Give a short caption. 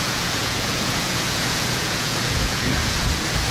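Steady rushing hiss of storm wind.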